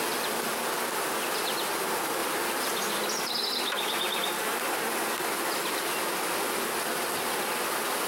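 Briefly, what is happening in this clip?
Honeybees humming steadily around an open hive.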